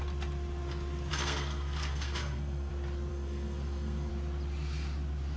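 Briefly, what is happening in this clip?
Excavator's diesel engine running at a steady pitch, with several short bursts of mechanical clatter and hiss from the working machine.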